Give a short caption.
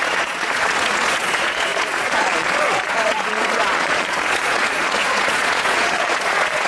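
Audience applause breaks out suddenly and keeps up steadily for the whole stretch.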